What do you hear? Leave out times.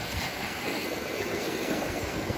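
Strong wind buffeting the microphone in irregular low rumbles, over the wash of choppy lake waves against the seawall.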